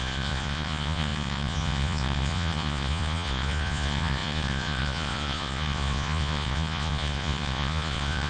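Steady low traffic rumble with a faint siren wailing slowly up and down in pitch, about twice.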